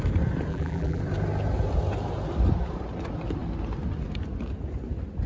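Wind rumbling on the phone's microphone while walking on gravel, with a few faint crunching footsteps.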